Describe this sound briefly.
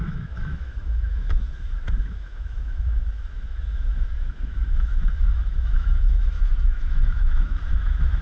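Wind buffeting the microphone of a body-worn action camera during a downhill ski run, with skis hissing and scraping over packed, groomed snow.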